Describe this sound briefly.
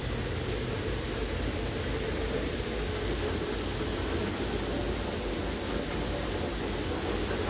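Heavy rain pouring down steadily: an even, rushing hiss with a strong low rumble underneath.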